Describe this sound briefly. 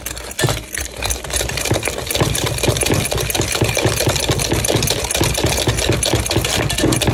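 Wire whisk beating eggs into sugar and starch in a ceramic bowl: a rapid, steady clatter of the wires against the bowl.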